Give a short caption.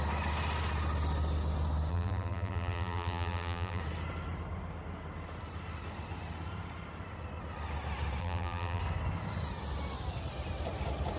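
Adventure-touring motorcycle engine running as the bike circles at low speed.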